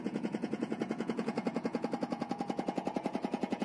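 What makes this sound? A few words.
hydraulic breaker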